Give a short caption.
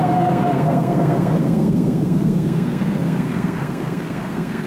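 Jet aircraft passing.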